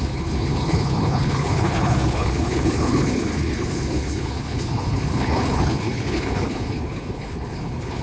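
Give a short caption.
Double-stack intermodal freight train rolling past close by: a steady rumble of steel wheels on the rails, with irregular sharp clicks and knocks from the wheels and cars.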